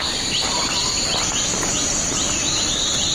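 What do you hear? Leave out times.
Forest insects droning steadily in high-pitched tones.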